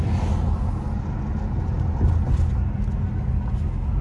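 Car driving slowly with its windows down: a steady low rumble of engine, tyre and wind noise heard from the cabin.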